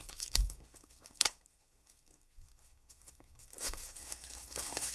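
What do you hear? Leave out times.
A cardboard blind box being torn open and a crinkly wrapper from inside it being handled and torn. There are scattered sharp snaps.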